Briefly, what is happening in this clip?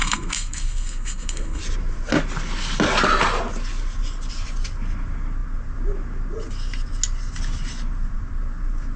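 Sharp metallic clicks and clacks of a compact semi-automatic pistol being handled and its slide worked.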